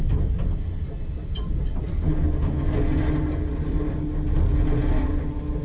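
Enoden electric train running, heard from inside the car: a steady low rumble of the wheels on the rails and the running gear. A steady hum from the drive sets in about two seconds in.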